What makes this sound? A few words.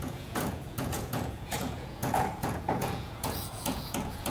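footsteps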